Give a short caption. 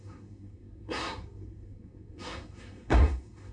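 Hard breaths during burpees with a 20 kg slam ball.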